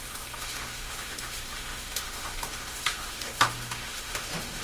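Battered rock shrimp tempura deep-frying in very hot oil: a steady sizzle scattered with small pops and crackles, with one sharper click about three and a half seconds in, over a steady low hum.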